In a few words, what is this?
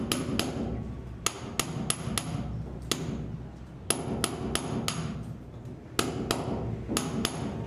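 hammer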